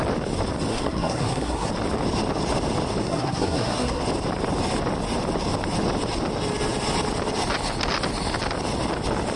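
Wind rushing in at the open window of a moving non-air-conditioned green passenger coach, buffeting the microphone, over the steady running rumble of the train on the rails.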